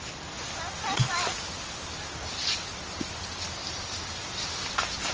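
One sharp strike of a golf iron hitting the ball off dormant turf, about a second in. The shot is struck fat, catching the ground first, and comes up short.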